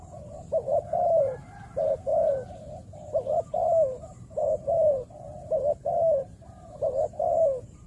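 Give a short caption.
Spotted dove cooing over and over: short low coos in quick runs.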